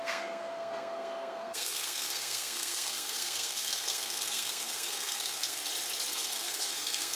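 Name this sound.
running water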